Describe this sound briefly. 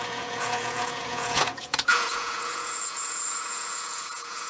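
A power tool runs with a steady hum.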